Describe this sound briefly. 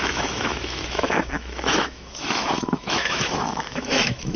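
Nylon fabric of a PolarBird Family ice-fishing tent rustling and flapping in irregular bursts as its panels are pulled out and spread by hand, with steps crunching in snow.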